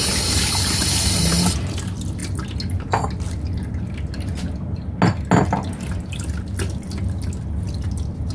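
Kitchen tap running into a plastic bowl of washed cabbage leaves in a stainless steel sink, cut off suddenly about one and a half seconds in. After that come dripping and small clicks of wet leaves being handled, with two sharp knocks about five seconds in.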